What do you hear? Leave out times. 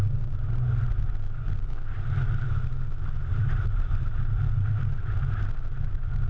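BMW E46 330Ci's 3.0-litre straight-six through a Bastuck aftermarket exhaust, a steady low rumble as the car cruises at light throttle.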